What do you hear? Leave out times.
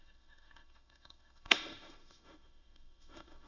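Plastic parts of a robot vacuum being handled: scattered small clicks and rattles.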